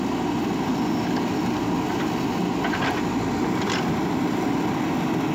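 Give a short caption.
JCB 3DX backhoe loader's diesel engine running steadily while the backhoe arm digs and dumps soil.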